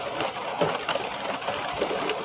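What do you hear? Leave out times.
Heavy rain pouring steadily through conifer trees, a dense hiss of countless drops striking needles and the ground.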